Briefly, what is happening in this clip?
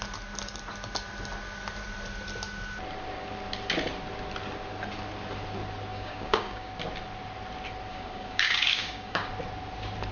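A cardboard box being cut open with a snap-off utility knife and handled on a stone tabletop: scattered small clicks, taps and knocks of the blade and box.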